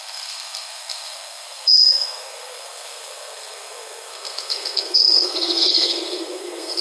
Sound effects > Animals
Birds singing in the forest